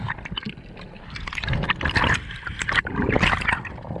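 Underwater bubbling and gurgling of rising air bubbles and water moving past the camera's microphone, with many small irregular clicks and knocks, heard muffled underwater.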